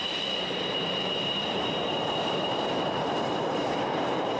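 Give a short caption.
MiG-29's twin RD-33 turbofan jet engines running on the ground: a steady high-pitched turbine whine over a rushing roar.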